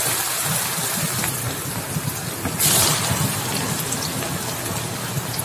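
Sliced tempe deep-frying in hot oil in a wok: a loud, even sizzle from pieces just dropped into the hot oil, swelling again about three seconds in.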